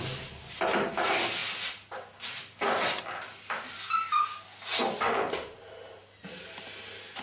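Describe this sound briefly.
A large latex balloon being blown up by mouth.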